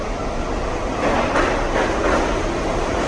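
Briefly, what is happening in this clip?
An R62A New York City subway train pulls out of the station and picks up speed. The rumble grows louder, and the wheels clack over rail joints more and more often as it goes.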